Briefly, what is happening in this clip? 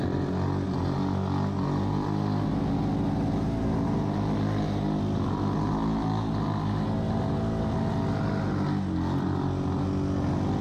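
Can-Am 400 XT ATV's single-cylinder engine running while riding.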